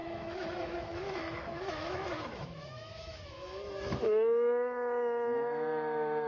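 Brushless RC speedboat's electric motor whining at full speed, its pitch wavering. About four seconds in, as the boat leaves the water, the whine steps up to a higher, louder steady tone.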